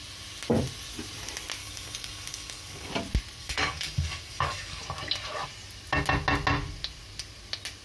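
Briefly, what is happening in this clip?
Whole fennel seeds and dried red chillies sizzling faintly in hot oil in a non-stick wok, with scattered clicks and knocks of a utensil against the pan as they are stirred.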